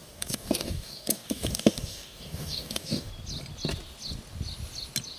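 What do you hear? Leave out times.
Aluminium rope pulleys and carabiners clicking and clinking against each other and on a wooden board while a rope is threaded through them by hand.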